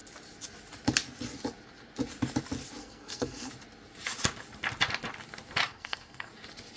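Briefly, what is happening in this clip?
Desk-work handling noises: scattered clicks and taps with short bursts of paper rustling and a few low thuds, coming in irregular clusters.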